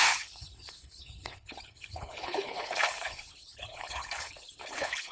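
Murrel (snakehead) fish splashing and churning at the surface of a netted pond, with one sharp splash just after the start and a busier run of irregular small splashes later on.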